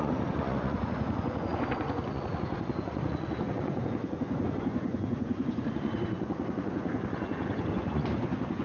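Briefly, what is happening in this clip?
Boeing B-17 Flying Fortress flying past low, its four Wright Cyclone radial engines droning with a fast, even throbbing beat.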